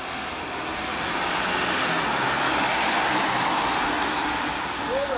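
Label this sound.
ambulance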